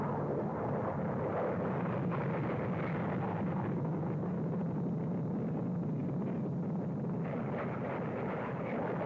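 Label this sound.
jet aircraft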